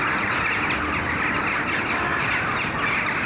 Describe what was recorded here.
Walking on the river Seine bank, we disturbed a huge crows and jackdaws group.